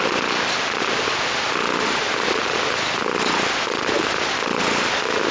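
Domestic cat purring softly while being stroked, the purr swelling and fading with each breath a little more than once a second.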